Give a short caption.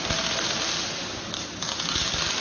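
Welding arc crackling steadily.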